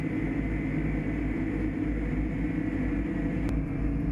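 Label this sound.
background noise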